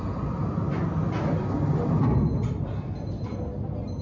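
Steady low rumbling background noise of a busy gym, with a brief louder bump about one and a half seconds in.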